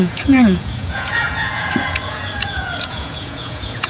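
A rooster crowing once in the background, one long call of about two seconds that sags slightly in pitch toward its end. At the start, louder than the crow, a woman's voice says a short word twice.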